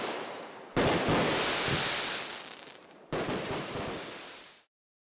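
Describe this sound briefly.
Aerial fireworks.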